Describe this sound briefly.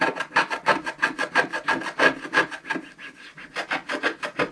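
Wooden stylus scratching the black coating off a scratch-art card in quick, closely spaced strokes.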